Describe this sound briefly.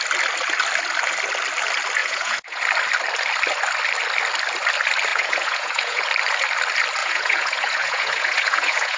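Shallow stream water flowing and trickling over rocks and through a woven basket set in the current.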